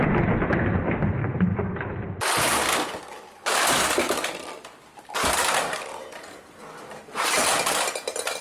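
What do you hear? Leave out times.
Toy cars crashing into stacked hollow plastic pumpkin buckets, which tumble and clatter across a wooden floor in several loud crashing bursts.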